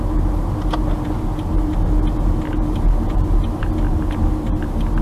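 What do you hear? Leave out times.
Car cabin noise while driving slowly: a steady low rumble of engine and tyres with a faint hum, and scattered light ticks.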